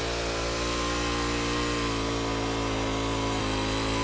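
ActSafe petrol-powered rope ascender's small engine running steadily under load, hauling the climber up the rope.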